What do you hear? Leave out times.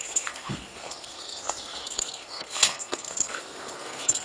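Loose dry cut grass rustling and crackling in irregular bursts as two dogs roll and scramble about in a heap of it.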